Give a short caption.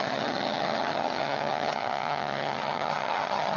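Drag cars launching off the line at full throttle, engines rising in pitch and dropping back at each gear shift.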